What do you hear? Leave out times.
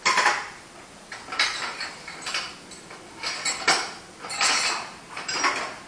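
Hand tools and hard plastic tool cases clinking and clattering as someone rummages through a toolbox and tool bag.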